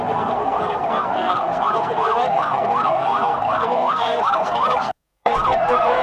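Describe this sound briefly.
Emergency vehicle siren wailing in a fast yelp.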